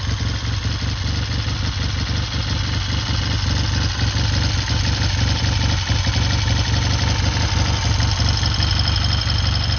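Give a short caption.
1965 Triumph T90's 350cc parallel-twin engine idling steadily.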